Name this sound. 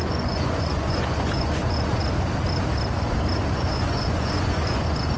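cricket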